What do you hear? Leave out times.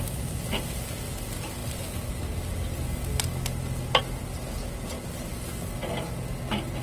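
Thick bone-in ribeye steaks sizzling on the grate of a charcoal kettle grill, with a few sharp pops from the fat and coals.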